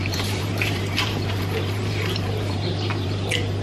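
Knife and fork carving a smoked whole chicken in a metal roasting tray: a few faint clicks and scrapes, the clearest about a second in and again past three seconds, over a steady low hum.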